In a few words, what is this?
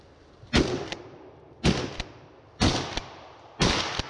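shotgun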